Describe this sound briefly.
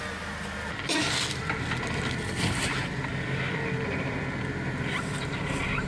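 Jeep Wrangler Rubicon engine running at low crawling revs as the Jeep backs down off the rocks.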